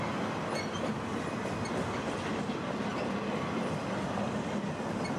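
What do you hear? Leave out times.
Loaded freight flatcars rolling past close by: a loud, steady rumble and clatter of steel wheels on the rails.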